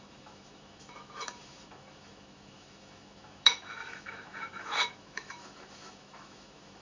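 A spoon clinking and scraping in a bowl: faint scrapes about half a second in, then a sharp ringing clink nearly three and a half seconds in, more scraping, and a second clink about a second later.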